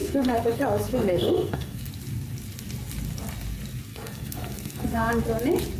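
Oil sizzling and crackling in a small steel pan as a tempering of garlic and cumin fries over a gas flame. A voice is heard over it at the start and again near the end.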